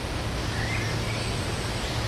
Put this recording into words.
A hidden place, An island in the river, the city is all around, still, the river is listening, to what is thrown into it, to people long ago, and far away, to the one, who came, to listen alongside, even, to you